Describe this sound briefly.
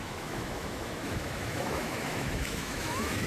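Small surf breaking and washing up a sandy beach, with wind buffeting the microphone in gusts.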